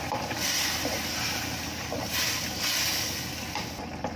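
Spatula stirring coconut-milk stew in a wok over a gas burner: the liquid sloshes in two swishing strokes, and the spatula knocks sharply against the side of the wok twice, once near the start and again near the end, over a steady background hiss.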